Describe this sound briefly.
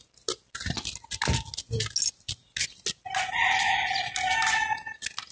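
A rooster crowing faintly.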